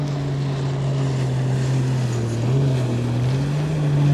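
A low, steady engine drone. Its pitch sags a little midway, then rises as the sound grows louder near the end.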